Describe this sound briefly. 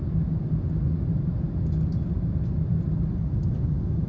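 Steady low rumble of a jet airliner in flight, heard inside the cabin: engine and airflow noise.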